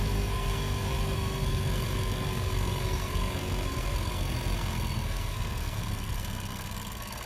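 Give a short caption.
2021 Nissan Rogue Sport's 2.0-litre four-cylinder engine, heard from inside the cabin.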